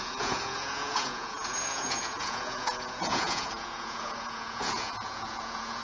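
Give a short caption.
CNG Autocar ACX refuse truck with a Bridgeport Ranger automated side-loader, its engine running with a steady hydraulic whine as the arm works the carts.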